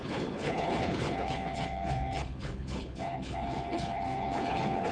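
Diesel locomotive horn sounding a chord in several blasts: a short one, a long one, a brief blip, then another long one. Under it, the wheels clickety-clack over the rail joints at about four clicks a second as the train gets moving.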